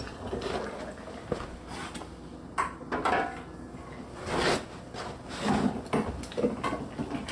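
Scattered clinks and knocks of kitchen utensils while jars are filled with soup: a metal ladle against a stockpot and canning funnel, and glass canning jars and tongs being handled. About half a dozen separate knocks, a few with a short ring.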